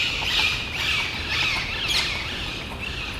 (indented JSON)
{
  "title": "cologne, stadtgarten, hochzeitskutsche auf weg - kcologne, stadtgarten, hochzeitskutsche auf weg",
  "date": "2008-05-02 15:15:00",
  "description": "stereofeldaufnahmen im september 07 nachmittags\nproject: klang raum garten/ sound in public spaces - in & outdoor nearfield recordings",
  "latitude": "50.95",
  "longitude": "6.94",
  "altitude": "-1",
  "timezone": "Europe/Berlin"
}